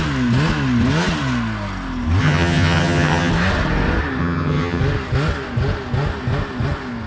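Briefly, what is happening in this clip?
Snowmobile engine running steadily.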